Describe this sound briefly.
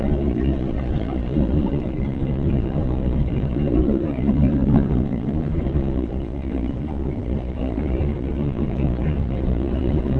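LXD2 narrow-gauge diesel locomotive running along the track, a steady rumble of engine and wheels on rail.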